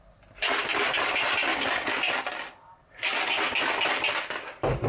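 Plastic protein shaker bottle being shaken hard in two bursts of about two seconds each, the liquid sloshing and rattling as a protein shake is mixed; a short thump near the end.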